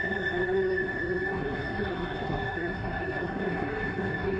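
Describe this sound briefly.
Freight cars' steel wheels squealing against the rails as the train rounds a curve: a steady squeal of several tones held over the rumble of rolling wheels.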